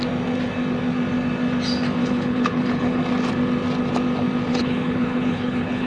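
A steady low hum with a few faint clicks and small splashes as hard plastic toys are handled in a basin of water.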